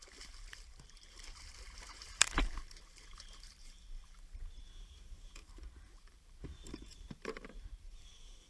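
Water sloshing and splashing against the side of a kayak as a smoothhound tangled in rope is pulled alongside, with a sharp knock about two and a half seconds in and a few more knocks near the end.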